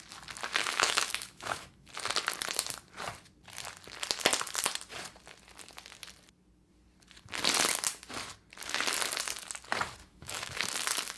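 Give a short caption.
Thick cream-coloured slime full of small coloured beads being stretched, pressed and squeezed by hand. It gives a long run of crunchy, crinkling crackles.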